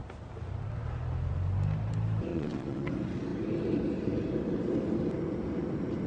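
Propane wand torch burning into a stack of firewood to light a campfire: a steady rushing flame that starts low about half a second in, then turns suddenly louder and fuller a little under two and a half seconds in.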